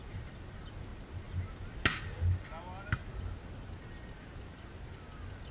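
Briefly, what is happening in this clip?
A sharp smack of a hand striking a beach volleyball on a serve.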